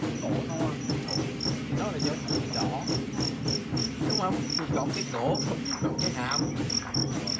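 Fighting crickets chirping in short, high, evenly spaced pulses, about three a second, over a low background murmur.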